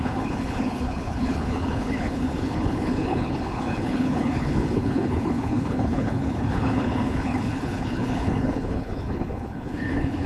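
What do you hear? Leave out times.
Intermodal freight cars carrying trailers and double-stacked containers rolling past: a steady roll of steel wheels on rail, with thin high-pitched wheel squeal running through it.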